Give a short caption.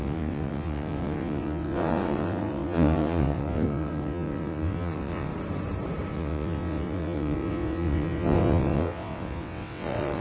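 Ceiling linear strip roll forming machine running, metal strip feeding through the forming rollers: a steady machine hum with a held tone that breaks off and returns a few times, and several short knocks along the way.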